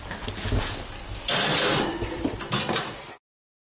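Kitchen clatter of cookware and dishes being handled, with a knock about three-quarters of a second in and a louder, noisier stretch from about a second and a half. The sound cuts off abruptly at a little over three seconds.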